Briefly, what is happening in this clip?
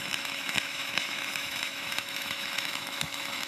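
Stick (SMAW) welding arc crackling and sputtering steadily as a fillet weld is run in the flat position. The rod is running at about 130 amps, a little hot, which makes it spatter more. A faint steady hum sits underneath.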